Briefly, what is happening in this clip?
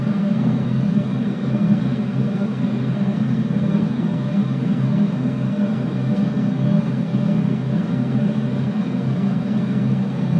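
Delta 3D printer's closed-loop stepper motors running a print at speed: a steady whirring hum that wavers as the print head moves.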